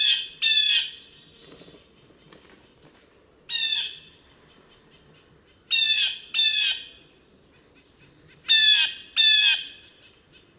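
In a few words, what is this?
blue jay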